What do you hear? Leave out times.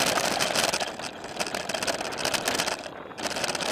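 Mountain bike riding fast down a dirt trail, heard from a camera on the bike: a loud, steady rush of tyre and wind noise, broken by several brief lulls.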